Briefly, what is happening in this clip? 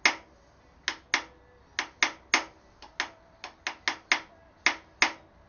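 A screwdriver set in the slot of a Weber DCOE carburettor's throttle-butterfly screw being tapped with a hammer, about twenty sharp knocks at an uneven pace.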